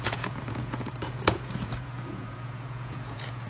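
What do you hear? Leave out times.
Small scissors cutting through the packing tape on a cardboard box, with irregular clicks and taps from the blades and hands on the cardboard.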